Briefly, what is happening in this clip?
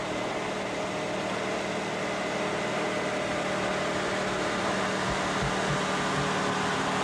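International school bus engine running close by, a steady hum with an even pitch.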